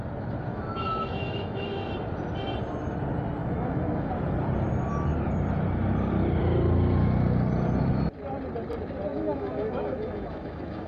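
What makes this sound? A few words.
truck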